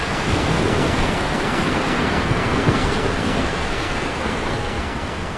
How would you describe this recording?
wave sound road noise, Captation : ZOOM H6